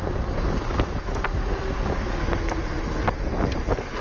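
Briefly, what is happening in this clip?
Wind buffeting the camera microphone as a 2017 Trek Farley EX 8 fatbike runs fast down a dirt trail, with a dense rumble and many quick knocks and rattles from the fat tyres and frame over bumps.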